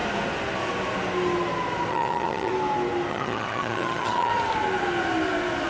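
Mitsubishi GTO VVVF inverter of a JR 209-500 series electric train, heard from inside the car. Its whine falls steadily in pitch as the train brakes and slows, over the steady rumble of wheels on rail.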